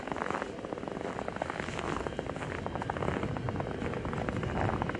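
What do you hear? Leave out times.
Footsteps crunching in snow, with a low steady rumble of a vehicle engine running beside them.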